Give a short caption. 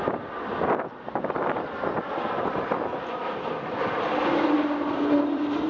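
Airbus A220-100 airliner on final approach with gear down, its Pratt & Whitney PW1500G geared turbofans heard as a loud jet rumble.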